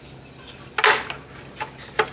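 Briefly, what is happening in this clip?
Scattered clicks and taps of hands working the plastic air hose and its fitting inside an opened Hypertherm Powermax 45 plasma cutter, over a steady low hum. Birds chirp several times in the background.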